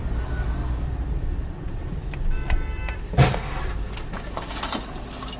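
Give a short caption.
Car driving in city traffic, heard from inside through a dashcam: a steady low road and engine rumble.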